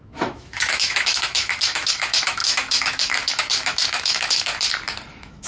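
An aerosol spray can of flat black paint being shaken: its mixing ball rattles rapidly, about eight to ten clicks a second, for some four seconds. A brief hiss of spray follows near the end.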